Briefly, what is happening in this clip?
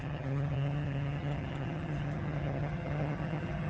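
Land Rover Defender TD5's five-cylinder turbodiesel engine running steadily at cruising speed, with a constant rush of road and wind noise and a slight drift in engine pitch.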